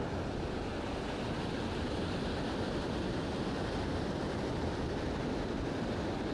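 Surf breaking and washing up the shore in a steady rush of noise.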